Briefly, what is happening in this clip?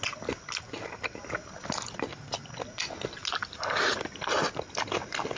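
Close-miked chewing and lip smacking of pork rib curry with rice eaten by hand.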